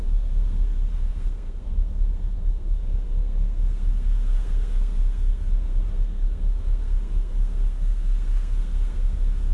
Dover Strait - Pride of Canterbury, aft
Engine drone inside the P&O ferry Pride of Canterbury, about mid-channel from Calais to Dover. Binaural recording with Sennheiser Ambeo headset - use headphones for listening.